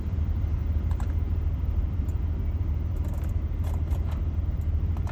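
Steady low hum of the Audi Q7 idling, with a scattering of light clicks and taps from fingers working the head unit's touchscreen.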